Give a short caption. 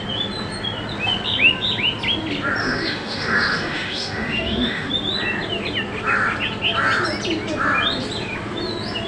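Many birds chirping and calling over one another: quick chirps and sweeping whistles.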